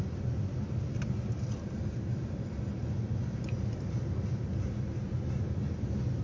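Steady low rumble of a moving car, heard from inside the cabin: engine and road noise, with a few faint ticks.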